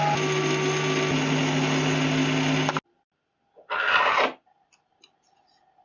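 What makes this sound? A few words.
lathe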